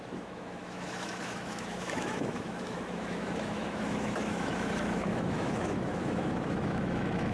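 Boat engine running with a steady low hum, under strong wind on the microphone and sea wash, with a couple of short knocks.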